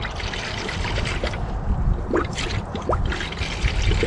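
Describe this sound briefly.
Antifreeze being poured into a coolant-filling funnel on a Nissan Frontier's radiator, trickling and gurgling as the funnel fills while the cooling system is topped up.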